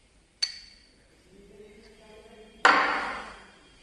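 Glassware handled on a wooden lab bench while a urine sample is poured from a glass beaker into a test tube: a sharp glass clink with a brief high ring under a second in, a faint trickle of the liquid, then a louder knock about three seconds in as glassware is set down on the table, fading over about a second.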